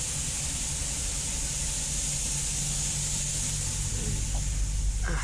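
Steady background hiss with a low hum underneath; no distinct event.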